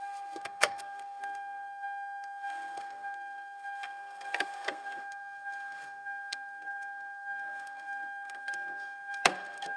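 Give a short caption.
A car's warning chime dinging over and over at an even rate, the reminder for a key left in the ignition of a 2004 Lexus ES330. Over it come sharp plastic clicks and scrapes as the climate control panel is pried loose from the dash with a pick tool.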